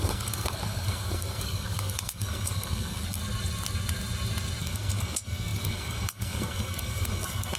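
Firewood burning well in a small tent wood stove, crackling with sharp pops scattered irregularly through, over a steady low rumble.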